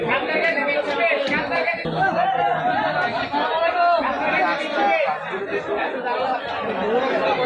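Several people talking at once in a busy chatter, with no single voice standing out.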